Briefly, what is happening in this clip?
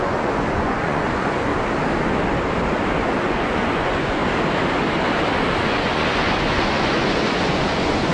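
Ocean surf: a steady wash of waves.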